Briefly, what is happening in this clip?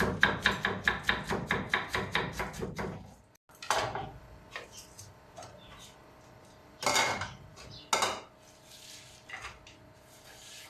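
Chef's knife chopping onion on a wooden cutting board: fast, even runs of knife knocks on the wood for much of the time.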